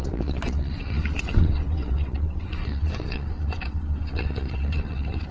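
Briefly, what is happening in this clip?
A person chewing a mouthful of burger, a Whopper with cheese, with soft wet mouth sounds and small clicks, over a low steady hum.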